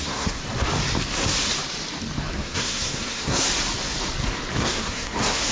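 Loose hay swishing as it is pushed across a concrete feed alley up to the feed barrier, a series of short swishes about one a second.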